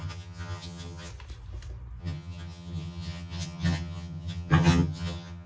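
Loaded hand truck carrying a subwoofer speaker box rolling over a concrete garage floor: a steady low rumble with scattered knocks and rattles, and a loud thump about four and a half seconds in.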